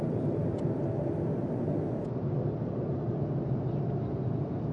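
Airliner cabin noise in cruise: the steady, low rumble of the jet engines and airflow heard from inside the passenger cabin.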